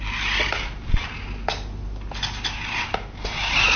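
SY X25 toy RC flying car driving across a tabletop in ground mode: its small electric motors whir in spurts, with scattered light plastic clicks and ticks and one low thump about a second in.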